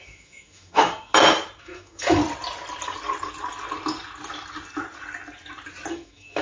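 Two sharp knocks as a stainless-steel tumbler is handled on the counter, then water running from a water dispenser's spigot into the steel tumbler for about four seconds, ending with a short click.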